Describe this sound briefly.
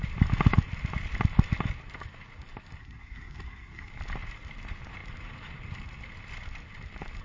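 Trek Remedy 8 full-suspension mountain bike descending a rocky downhill trail at speed: tyres rumbling and crunching over loose stones, with sharp knocks and clatter from the bike striking rocks, several louder ones spread through, and wind noise on the microphone.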